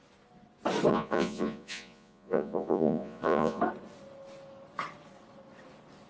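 A person moving about in a small room: two clusters of knocks and bumps, like furniture or a cupboard being handled, with the loudest knock about three seconds in. It then settles to faint room tone.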